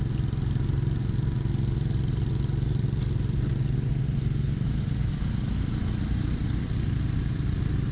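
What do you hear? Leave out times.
Snowblower engine running steadily at working speed, a constant low drone.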